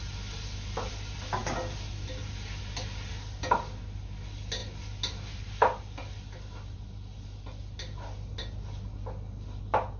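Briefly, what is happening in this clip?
Wooden spatula stirring and scraping in a frying pan, with irregular sharp knocks against the pan over sizzling food.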